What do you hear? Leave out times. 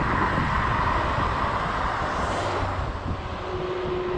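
Electric scooter's hub motors whining at speed.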